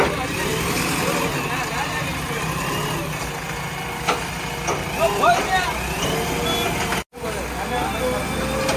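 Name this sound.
diesel engine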